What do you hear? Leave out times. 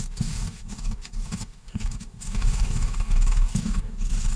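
Charcoal pencil scratching across toned drawing paper in quick, irregular hatching strokes, some stretches louder than others.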